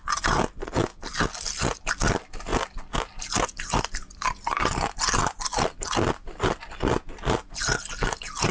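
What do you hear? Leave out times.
Ice cubes bitten and crunched between the teeth, close to a clip-on microphone: a dense run of sharp cracks and crunches.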